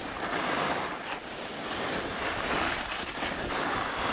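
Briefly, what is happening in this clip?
Skis sliding and scraping over packed snow at speed.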